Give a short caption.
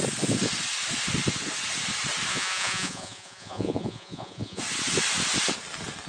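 Hot leaf-spring steel knife blade quenched in water to harden it. A long sizzling hiss as it first goes in.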